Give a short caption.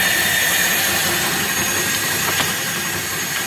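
Band saw running steadily, its blade cutting through wood stock fed by hand.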